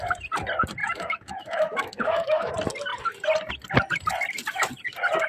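A group of brown hens clucking softly and continuously while feeding, with many sharp taps of beaks pecking feed off the board floor.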